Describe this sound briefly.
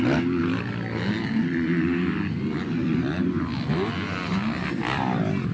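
Motocross dirt bikes racing over a dirt track, their engines revving up and down as they take the jumps.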